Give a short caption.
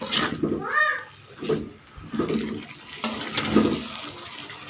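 A spatula stirring chicken feet through a wok of boiling chili spice sauce: irregular scrapes and knocks of the spatula against the pan over the wet bubbling and sloshing of the sauce.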